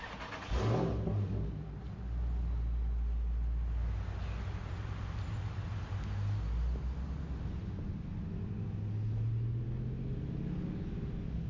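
Car engine starting about a second in with a brief rev, then running with a deep, steady rumble as the car pulls away and drives, the pitch rising a little as it speeds up near the end.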